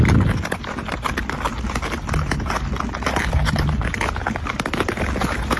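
Lake ice crackling with many irregular sharp ticks and clicks as the sheet ice shifts while a lead opens across it. Wind rumbles on the microphone at the start.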